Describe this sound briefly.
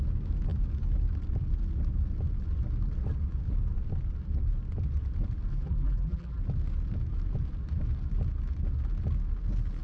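Heavy rain pattering on a car's roof and windshield, heard from inside the moving car over a steady low road and engine rumble.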